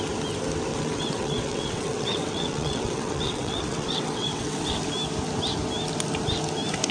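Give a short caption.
Heavy rain falling steadily on the reservoir water.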